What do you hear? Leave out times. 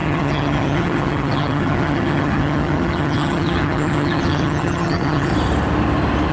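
Diesel freight locomotives running at low speed in the distance.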